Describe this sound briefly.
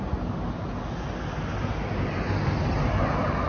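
City street traffic.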